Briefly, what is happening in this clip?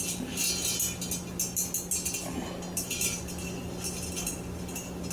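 Metal ball pull chains of a ceiling fan clinking and rattling, with scattered small clicks and a scrape as the light-kit plate is handled and fitted against the switch housing.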